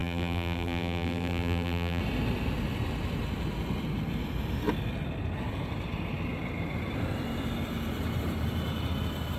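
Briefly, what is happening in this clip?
Traxxas Ultimate RC Hauler radio-controlled truck driving across asphalt: a steady electric motor and drivetrain whine over the sound of rolling tyres.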